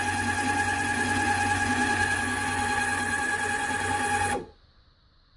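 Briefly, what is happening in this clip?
Electric nose gear actuator for a Long-EZ, its battery-powered motor driving the screw with a steady whine.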